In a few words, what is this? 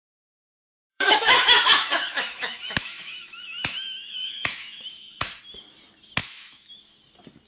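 laughter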